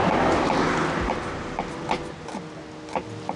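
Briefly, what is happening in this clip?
Kitchen knife chopping scallion on a plastic cutting board.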